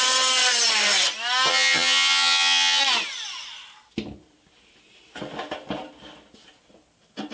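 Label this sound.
rotary tool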